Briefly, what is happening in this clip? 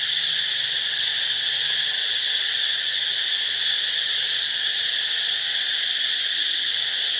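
Steady, high-pitched chorus of insects droning without a break.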